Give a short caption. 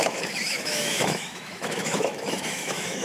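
Radio-controlled monster trucks racing over a dirt track jump: a steady roar of motors and tyres churning dirt with a faint whine, broken by a few knocks as the trucks land and bounce.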